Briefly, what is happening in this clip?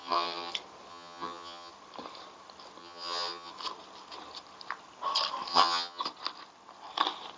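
Close-miked chewing of a meal of rice with crisp fried grasshoppers and raw vegetables.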